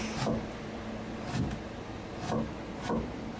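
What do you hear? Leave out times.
Knife chopping on a wooden cutting board.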